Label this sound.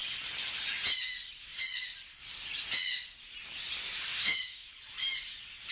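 parrot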